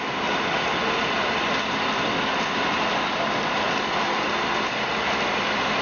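A burning caravan and the firefighting around it: a steady rushing hiss with faint scattered crackles, over the low hum of a fire engine running close by.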